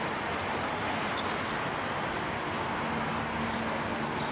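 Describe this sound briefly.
Steady city road traffic, a continuous rush of passing cars with a low engine hum.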